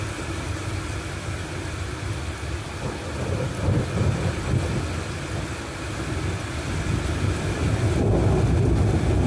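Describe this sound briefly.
Rolling thunder from a thunderstorm's cloud lightning.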